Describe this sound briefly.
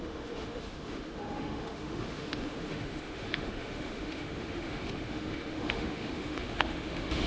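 Steady wind rush and tyre noise from a gravel bike rolling along a paved lane, picked up by a camera mounted on the handlebars, with a few sharp clicks.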